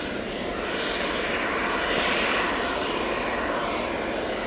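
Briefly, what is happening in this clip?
Aircraft engine noise.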